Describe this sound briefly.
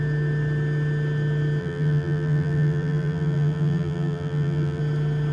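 Building's main circulating water pump and its electric motor running, a loud steady hum with a strong low tone and fainter higher tones.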